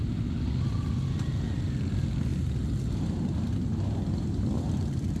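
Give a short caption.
A dense column of motorcycles (sport bikes, cruisers and scooters) riding slowly past in a mass ride-out. Many engines make a steady low rumble, with individual bikes revving up and down as they pass.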